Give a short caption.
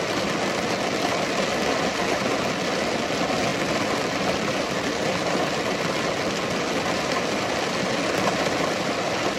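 Steady rain falling: an even hiss of many drops that never lets up.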